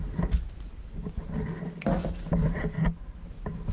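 Handling noise as a welder's earth cable and clamp are lifted out of a cardboard box: a few light knocks and clicks with rustling between them.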